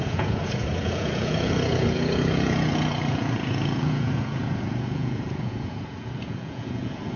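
Street traffic: a motor vehicle engine running close by, growing louder about one and a half seconds in and easing off near the end.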